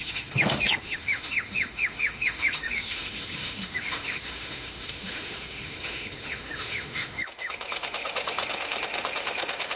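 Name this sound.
bird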